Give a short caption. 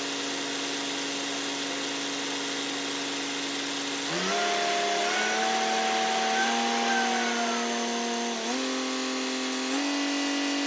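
Peterbilt 379 semi-truck's diesel engine running steadily.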